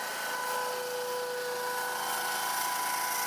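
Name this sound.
tractor engine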